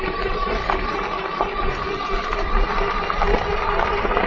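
Crooked Path Rogue electric bike riding over a rough gravel path: a steady electric motor whine over low rumble, with scattered clicks and rattles from the tyres and frame over the bumps.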